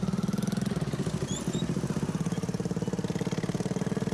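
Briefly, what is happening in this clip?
Tractor diesel engine running steadily.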